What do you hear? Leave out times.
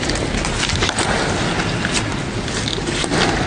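Irregular sharp clicks and light knocks over steady low room noise.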